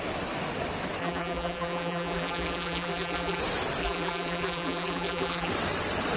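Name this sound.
stream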